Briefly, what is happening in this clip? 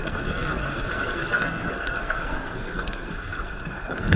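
Scuba diver breathing through a regulator underwater, picked up by the camera.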